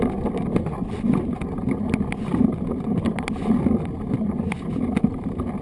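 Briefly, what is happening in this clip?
Mountain bike's knobby tyres rolling over a gravel dirt road: a steady rumble with a constant patter of small rattles and knocks.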